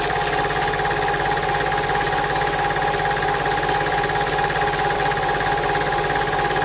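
Film projector running: a fast, even mechanical clatter over a steady whine and a low hum.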